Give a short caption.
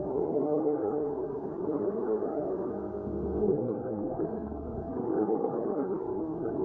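Large hammered gong played continuously.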